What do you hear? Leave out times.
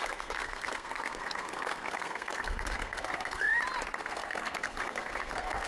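Audience applauding: a dense, even patter of many hands clapping.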